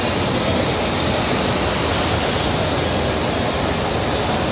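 Steady, even hiss of rushing water, with no engine or voice standing out over it.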